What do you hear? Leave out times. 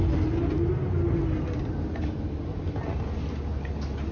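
Cabin noise of a New Flyer XD40 diesel city bus under way.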